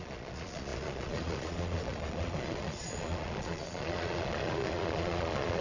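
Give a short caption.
Freight train of loaded flatcars rolling past close by: a steady rumble and clatter of steel wheels on the rails.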